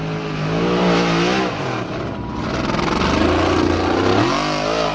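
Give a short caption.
Formula Offroad cars' engines at high revs under load on a steep dirt climb.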